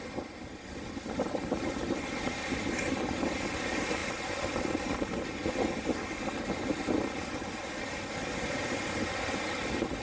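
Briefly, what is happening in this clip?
Small waves breaking and washing up a sandy shore in choppy, windy water, a continuous rush that swells with each breaking wave, over a rough rumble of wind on the microphone.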